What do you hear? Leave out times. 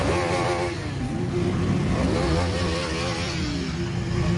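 Several motorcycle engines running and revving, the pitch rising and falling, as bikes ride through a shallow stream crossing, with water splashing.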